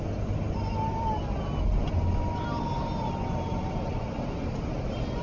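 Interior noise of a moving bus: a steady low engine and road rumble, with a brief heavier bump about one and a half seconds in.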